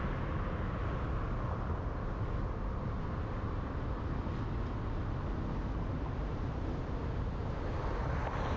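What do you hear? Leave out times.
Steady low rumble of a car driving.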